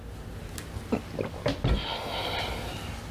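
Swallowing gulps from a large plastic water jug, then the jug set down on a wooden tray with a thump about one and a half seconds in.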